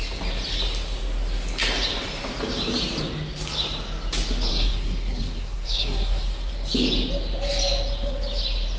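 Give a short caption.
Marker pen squeaking and scratching in short strokes on a whiteboard as words are written, over a faint low steady hum.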